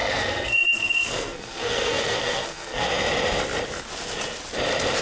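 Footsteps crunching through dry fallen leaves, roughly one step a second, with a short high beep about half a second in.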